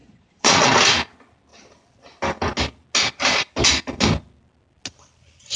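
Rustling and scraping handling noises from a person moving about close to the microphone: one longer scrape about half a second in, then a rapid string of about seven short scuffs, with a few faint clicks.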